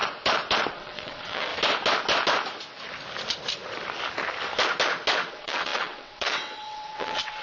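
Pistol shots fired in quick strings of four to six, with short pauses between the strings, on a practical shooting stage. After a shot near the end a clear metallic ring hangs on for over a second, typical of a struck steel target.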